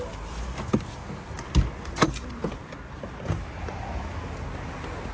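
Car door being opened from inside: a few sharp clicks and knocks from the handle and latch, the loudest a little over one and a half seconds in, and a thump as the occupant climbs out. A low steady rumble follows once the door is open.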